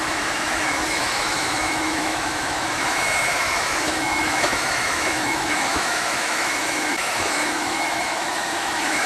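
A 2-in-1 hot-air brush hair dryer running steadily, an even rushing blow of air with a faint high whine from its motor.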